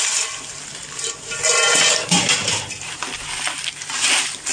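Crisp broken pieces of bread tipped into a frying pan of melted butter, oil and garlic and turned over with a wooden spoon: crackly rustling and scraping in irregular bursts.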